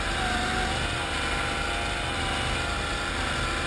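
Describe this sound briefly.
1974 Cushman Trackster tracked amphibious vehicle's engine running steadily under load as it drives across the marsh, its pitch wavering up and down with the throttle.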